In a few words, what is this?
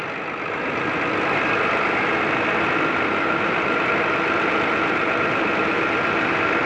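combine harvester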